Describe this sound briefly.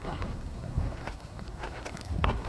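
Footsteps on loose, rocky ground, a string of irregular scuffs and small clicks of grit and stone, over a low rumble of wind on the microphone.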